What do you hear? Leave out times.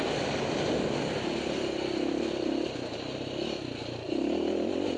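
Off-road dirt bike engine heard from the bike itself, revving up and dropping back again and again as the rider opens and closes the throttle.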